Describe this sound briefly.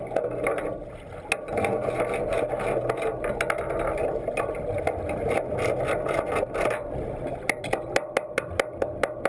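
Underwater wet welding in a flooded tank: a steady muffled rumble.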